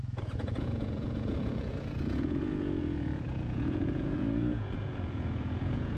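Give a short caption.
2022 KTM 300 XC-W two-stroke dirt bike engine running under way.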